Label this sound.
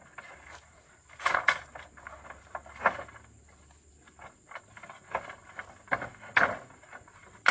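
knocking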